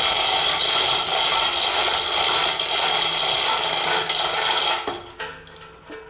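Chain hoist working the heavy cast-iron stoker engine on its chain, with a steady, loud chain rattle. It stops abruptly about five seconds in and is followed by a few light metal clinks.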